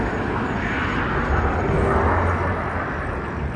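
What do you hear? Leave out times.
Street traffic heard from a moving bicycle.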